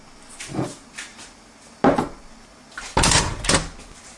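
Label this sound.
meat slapping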